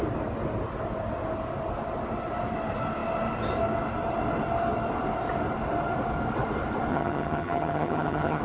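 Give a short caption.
Renewed Osaka Metro 23 series subway car heard from inside while running: a steady rumble of wheels on rail under the whine of its Hitachi IGBT inverter and traction motors. The whine rises slowly in pitch as the train gathers speed.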